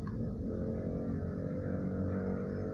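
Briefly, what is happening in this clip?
A steady low hum runs throughout.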